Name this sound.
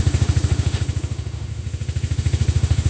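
power drill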